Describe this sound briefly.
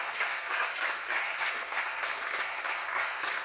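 Many people clapping, a dense and steady sustained applause with no break.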